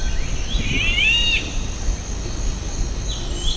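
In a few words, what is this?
bird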